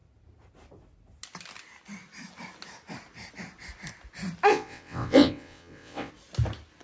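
Babies vocalizing: breathy grunts and short squeals, with a few loud ones in the second half, after a near-silent first second and a half.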